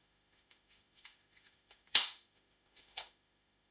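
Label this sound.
slime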